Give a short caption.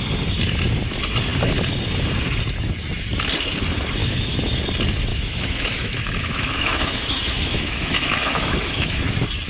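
Wind buffeting an action camera's microphone and tyres rumbling on hard-packed dirt as a dirt jump bike rides fast down a jump track, with a few brief knocks from the bike.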